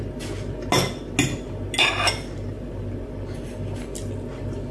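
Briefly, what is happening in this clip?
Metal fork and knife clinking and scraping against glass plates while eating, in scattered, irregular clicks.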